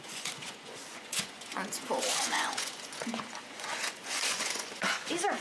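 Tissue paper rustling and crinkling as hands dig through the wrapping in a cardboard shoebox, with a sharp tap about one and a half seconds in.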